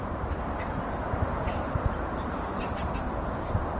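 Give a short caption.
Countryside field ambience: a high, steady insect trill that comes and goes, with scattered short bird chirps and clicks over a low steady rumble.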